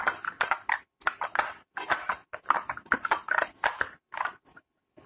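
Hands greased with ghee kneading and squeezing a soft bread-and-milk-powder dough in a glass bowl: irregular short sticky squishes, several a second, growing sparser near the end.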